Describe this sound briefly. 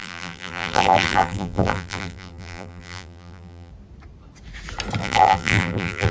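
Hands handling small plastic items: scattered clicks and rustles.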